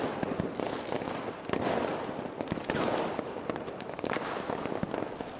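Fireworks going off: many sharp pops and crackles from bursting shells, one after another, over a steady wash of noise.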